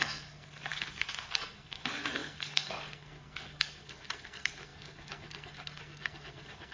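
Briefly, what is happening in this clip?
Cheese being grated on a metal handheld grater.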